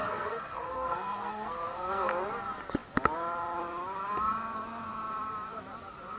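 Radio-controlled off-road car's motor buzzing, its pitch rising and falling as it speeds up and slows around the track. A few sharp knocks come about halfway through.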